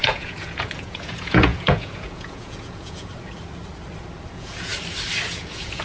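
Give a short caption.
Gloved hands sprinkling garlic powder from a shaker bottle and rubbing it into a raw whole chicken on a metal sheet pan: soft shaking and rubbing noises with several sharp clicks and knocks.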